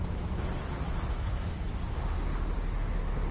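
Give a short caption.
Street traffic.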